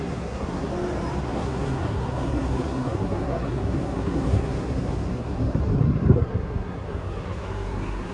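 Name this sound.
traffic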